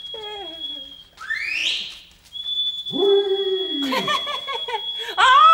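A steady high-pitched whistle breaks off about a second in, with a short rising whistle sweeping up into it. It then comes back and holds under laughter and voices, which grow loudest near the end.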